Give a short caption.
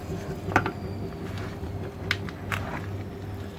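Hands working flour into a sticky fekkas dough in a wooden bowl: soft rubbing and squishing with a few light knocks against the bowl, over a steady low hum.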